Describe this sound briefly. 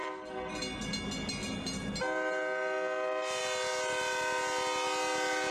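EMD GP38-2 diesel locomotive blowing its air horn for a grade crossing in the long, long, short, long pattern, a multi-note chord.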